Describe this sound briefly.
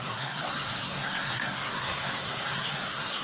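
Aerated water in a koi tub fizzing and pattering steadily as air bubbles break at the surface, with a couple of faint ticks.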